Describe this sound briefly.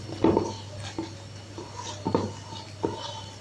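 A hand mixing and kneading thick gram-flour and rice-flour dough in a metal bowl: soft, irregular slaps and squelches, about five of them, with a faint steady hum underneath.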